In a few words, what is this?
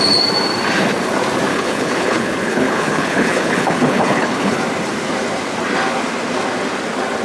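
steam locomotive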